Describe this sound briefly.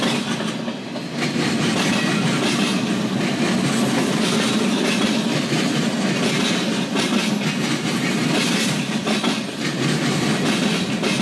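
A freight train's cars rolling past, steel wheels clacking steadily over the rail joints above a continuous rumble.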